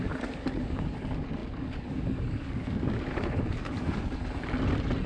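Wind buffeting the microphone of a handlebar-view camera on a Giant Reign mountain bike riding down dirt singletrack, over the rolling noise of the tyres on the dirt and scattered short clicks and rattles from the bike.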